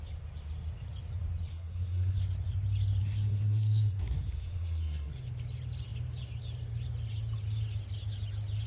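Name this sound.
birds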